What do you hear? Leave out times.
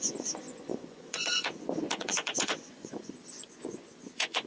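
Bricks being laid by hand in mortar: irregular sharp taps and clicks as each brick is set down and knocked into place with a small hammer, with light scraping in between.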